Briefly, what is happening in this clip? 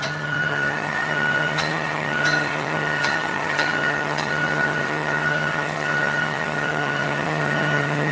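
Heavy-lift crawler crane's diesel engine running steadily under load during a lift, a loud constant hum.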